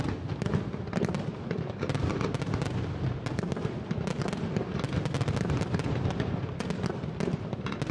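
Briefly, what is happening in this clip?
Fireworks display: aerial shells bursting in quick volleys of sharp bangs and crackle.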